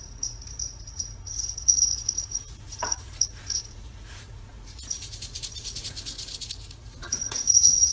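Small bell jingling faintly, on and off with the kitten's movements, loudest near the end as the kitten runs. There is a light knock about two and a half seconds in.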